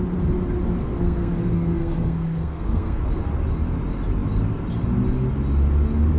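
Mumbai suburban local electric train running past a station platform, heard from its doorway: a steady rumble with humming tones whose pitch shifts.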